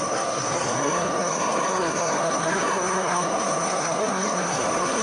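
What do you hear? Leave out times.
Hafco HM 54GV milling machine running.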